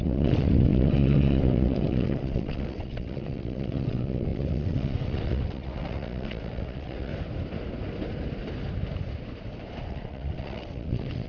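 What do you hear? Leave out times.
Wind rushing over a helmet camera's microphone.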